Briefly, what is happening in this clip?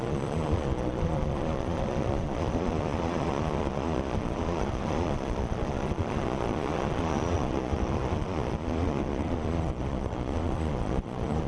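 Kawasaki ZZR motorcycle cruising at road speed: a steady rush of wind over the camera with the engine's note underneath, its pitch drifting slowly up and down.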